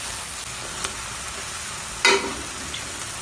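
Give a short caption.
Tomato-onion masala sizzling in hot oil in a pan as boiled kidney beans are tipped in and stirred with a wooden spatula.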